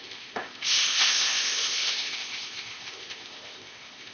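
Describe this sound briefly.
A little water poured into a hot pan of fried potatoes and spice paste: a light knock.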